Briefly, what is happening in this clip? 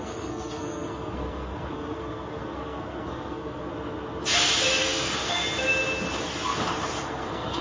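KiHa 120 diesel railcar running, heard from inside: a steady engine drone and wheel-on-rail noise.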